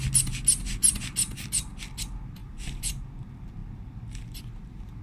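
Rubber inflation bulb of a Greetmed aneroid sphygmomanometer squeezed rapidly, a quick string of short puffs of air through its valve as the arm cuff is pumped up for a blood pressure reading. It pauses about three and a half seconds in, then two more squeezes follow.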